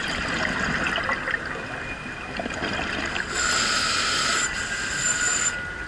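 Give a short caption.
A scuba diver breathing through a regulator underwater.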